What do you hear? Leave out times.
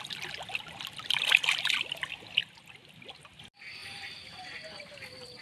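A dense crowd of catfish thrashing at the water surface.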